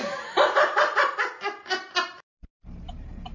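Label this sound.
laughter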